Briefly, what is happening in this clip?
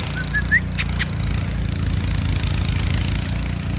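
An engine running steadily at an even low pitch.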